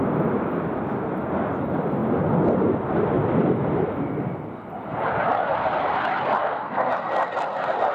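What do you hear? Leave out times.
Sukhoi Su-27 fighter's twin AL-31F afterburning turbofans, a loud continuous jet rush as it manoeuvres overhead.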